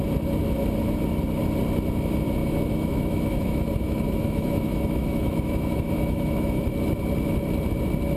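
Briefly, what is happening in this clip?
Cruiser motorcycle running at a steady highway cruise, its engine note even and unchanging under a heavy rush of wind and road noise.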